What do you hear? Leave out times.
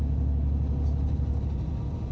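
Inside a moving bus: the engine's steady low drone and road noise through the cabin.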